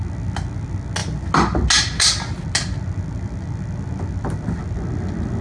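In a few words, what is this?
handling clicks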